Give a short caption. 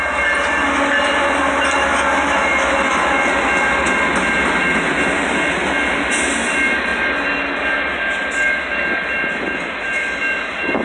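BNSF intermodal freight train passing close by: a steady, loud rumble and clatter of the wheels over the rails as the flatcars loaded with trailers and containers roll past.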